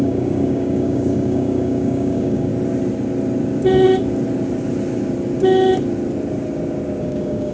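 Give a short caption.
A car's engine running steadily, heard from inside the cabin, its pitch drifting slightly as it drives.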